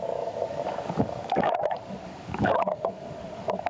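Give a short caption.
Humpback whale sounds recorded underwater.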